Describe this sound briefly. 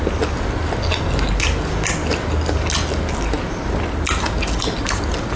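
A man chewing a bite of smoked sausage with his mouth closed: soft, faint chewing with scattered small wet mouth clicks.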